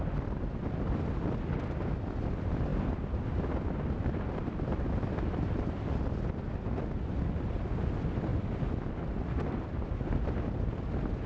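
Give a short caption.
Steady rumbling road noise of a Volkswagen Tiguan driving on a dirt road, its tyres and running gear heard from inside the cabin.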